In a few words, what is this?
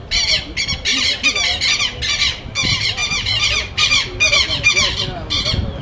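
bird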